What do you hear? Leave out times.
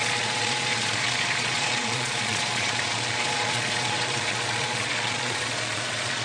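Trout pieces sizzling steadily in hot oil in a frying pan, with a faint steady hum underneath.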